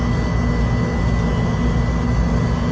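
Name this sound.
lighter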